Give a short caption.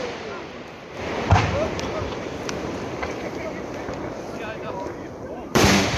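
Fireworks display.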